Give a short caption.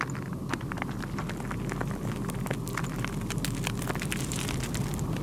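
Sound-designed volcanic ambience: a steady low rumble with many scattered sharp crackles and ticks over it.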